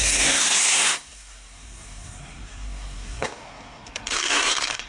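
A ground-set consumer firework tube firing: a loud hissing whoosh of about a second as a shot launches, a single sharp pop about two seconds later, then a second, shorter hissing launch near the end.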